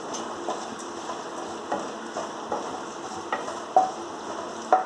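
Green chillies, curry leaves and ginger sizzling in hot oil in a nonstick kadai, being sautéed with a wooden spatula that taps and scrapes against the pan at irregular moments.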